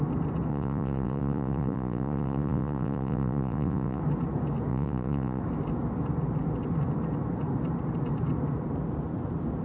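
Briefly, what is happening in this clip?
Steady cabin noise of an Airbus A319 airliner in flight on approach: a constant low engine hum under the rush of airflow past the fuselage.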